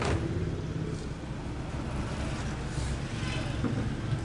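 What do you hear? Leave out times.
Steady low mechanical hum.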